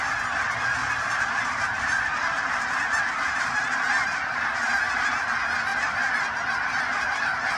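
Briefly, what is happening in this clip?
A large flock of migrating geese honking overhead, a dense, steady chorus of many overlapping calls.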